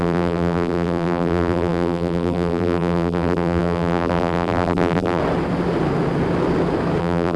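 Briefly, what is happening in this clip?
Blade Chroma quadcopter's motors and propellers droning steadily in flight.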